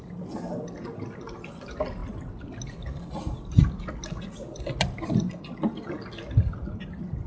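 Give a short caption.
Water lapping and trickling against the hull and rudder of a small Sunfish sailboat moving slowly.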